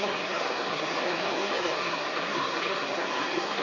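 Steady rushing of a vent hood's exhaust fan pulling air through the enclosure, with a faint even hum under it.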